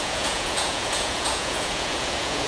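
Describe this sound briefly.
A steady rushing noise throughout.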